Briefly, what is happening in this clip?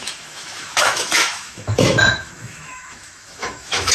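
Kitchenware being put away by hand: irregular clatters, knocks and clinks of dishes and utensils, some set onto a wire dish rack.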